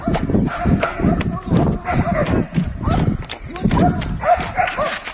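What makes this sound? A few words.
dog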